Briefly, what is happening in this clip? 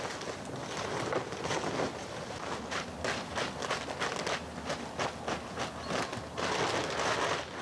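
Crinkling and rustling of a large woven polypropylene bulk bag and its plastic liner being pulled open and handled, in a long run of irregular crackles.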